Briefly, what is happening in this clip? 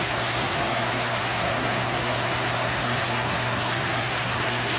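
Steady, even rush of moving water with a constant low hum underneath, unchanging throughout.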